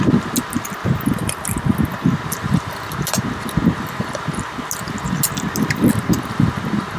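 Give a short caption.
Close-miked wet chewing of mutton paya (goat trotter) curry with rice, with frequent soft squelches and sharp mouth clicks, and the squish of fingers working through rice and gravy on the plate.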